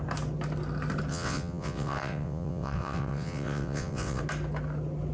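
Pliers tips pressing and prying at a model-train track joint: scattered small clicks and taps at an irregular pace, a couple of them louder about one and a half and two and a half seconds in. The joint is being straightened where the train keeps derailing.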